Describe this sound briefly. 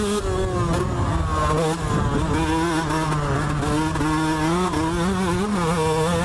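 Yamaha YZ125 two-stroke motocross bike engine heard from on board, revving hard up and down through the gears. Its pitch keeps climbing and falling as the throttle opens and shuts.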